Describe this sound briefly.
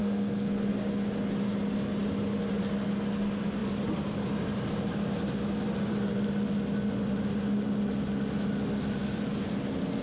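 Woodmaster 725 planer with a helical cutterhead running with a steady hum.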